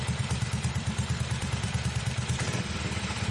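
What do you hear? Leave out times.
Motorcycle engine running steadily and loudly, a fast even beat of firing pulses.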